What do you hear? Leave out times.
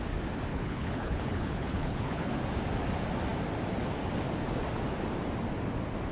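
Surf breaking and washing up a sandy beach, a steady rush of water, with wind buffeting the microphone.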